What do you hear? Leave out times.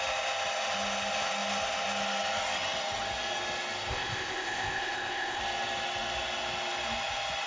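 CNC router spindle spinning free, running a drilling program in the air above the workpiece without cutting. It makes a steady whine of several tones, and the gantry moves between hole positions.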